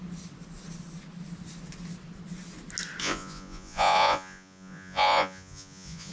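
A person's breath: two short, loud puffs of air about a second apart, the first longer, after a few light clicks of handling. A faint steady hum runs underneath.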